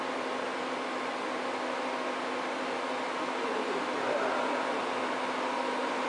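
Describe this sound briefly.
Large gantry-type machine tool running.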